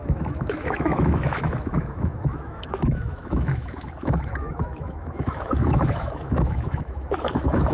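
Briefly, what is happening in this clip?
Small waves lapping and slapping irregularly against the hull of a stand-up paddleboard.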